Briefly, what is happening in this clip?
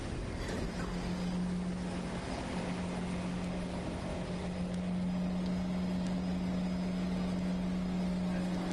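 Kawasaki C151 metro train standing with its doors open, its onboard equipment giving a loud, steady hum on one low tone, with a few sharp clicks along the way.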